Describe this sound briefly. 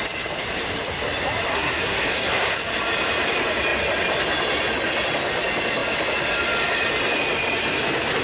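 Long intermodal freight train rolling past: a steady loud rumble and clatter of steel wheels on rail, with faint high-pitched wheel squeal at times.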